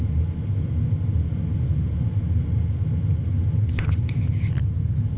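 Steady low rumble inside the cabin of a Boeing 787-9 climbing after takeoff: engine and airflow noise. A few brief sounds, like a snatch of voice, come in about three and a half seconds in.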